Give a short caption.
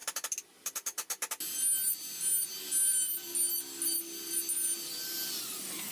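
Rapid clicking of a carving chisel cutting into wood.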